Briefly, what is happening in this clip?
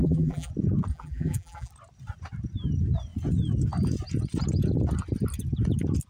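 Footsteps on a dry dirt trail.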